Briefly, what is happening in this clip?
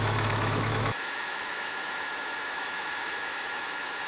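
A torch flame heats the truck's rusted steel frame with a steady hiss.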